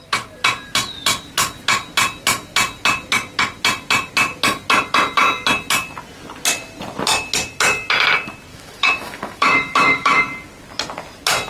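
Hand hammer striking red-hot steel on an anvil, steady blows about three a second. After a brief pause near the middle come three shorter runs of blows with the anvil ringing after each one. The smith is forging the downward curve into the knife's handle.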